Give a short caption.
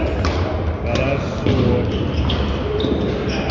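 Badminton rackets striking shuttlecocks, sharp cracks at irregular intervals from several courts, over steady background chatter of players echoing in a large sports hall.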